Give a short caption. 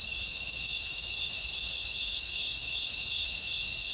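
Steady chorus of night insects, crickets trilling in many overlapping voices, with a separate high-pitched chirp repeating at short, even intervals.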